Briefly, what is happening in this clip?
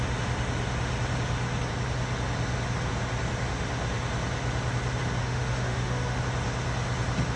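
Heavy engine running at a steady speed, a constant low hum over a broad even hiss.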